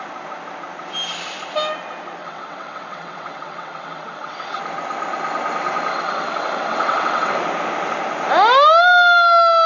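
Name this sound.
fire engine siren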